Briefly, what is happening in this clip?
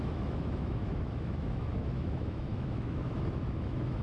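Steady wind rumble buffeting the microphone of a camera moving at road speed, with road noise underneath.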